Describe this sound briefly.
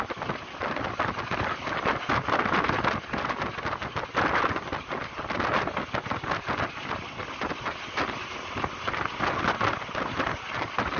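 A moving passenger train: the continuous rumble and rattle of the wheels and carriage on the track, mixed with rushing wind.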